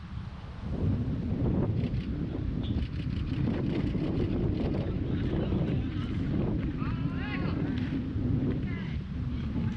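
Wind buffeting the microphone with a steady low rumble, with voices calling out across the field; a couple of longer, rising and falling shouts come about seven seconds in.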